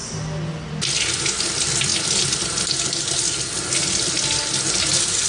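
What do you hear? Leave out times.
Tap water running and splashing over a rubber ring held under the stream as it is rinsed.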